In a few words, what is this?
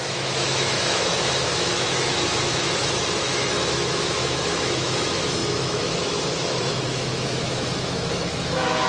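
locomotive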